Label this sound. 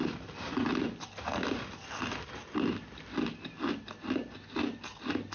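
ice chewing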